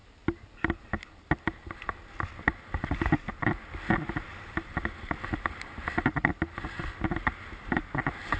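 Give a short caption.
Skis running downhill over chopped-up snow.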